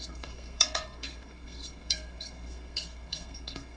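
Chopsticks and a wooden spoon clinking and scraping against a pot of ramen as noodles are lifted out, with a series of separate sharp clinks, the loudest about a second in.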